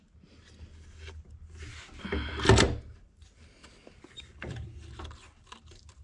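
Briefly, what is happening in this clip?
Metal clunks and clicks of a differential carrier, with its bearings and shims, being pushed and rocked by hand into a Dana 30 axle case.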